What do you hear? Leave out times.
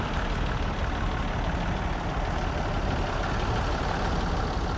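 Massey Ferguson 35X's 2.5-litre three-cylinder diesel engine running steadily under load, pulling a two-furrow mounted plough through the soil.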